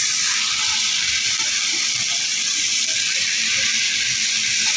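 Steady sizzle of chopped vegetables frying in oil in a kadhai as boiled chowmein noodles are tipped in on top, with a few light clicks of the steel strainer and utensils.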